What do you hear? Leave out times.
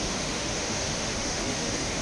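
Nauyaca Waterfalls' tall twin cascades pouring onto rocks: a steady, unbroken rush of falling water.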